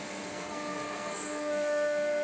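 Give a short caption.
CNC router machining a cabinet board.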